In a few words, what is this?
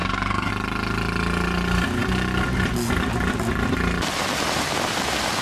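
rain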